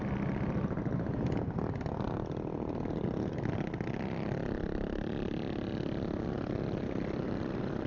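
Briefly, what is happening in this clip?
Mini bike's small single-cylinder engine running steadily under way, heard close up from the rider's helmet, with other mini bike engines running nearby.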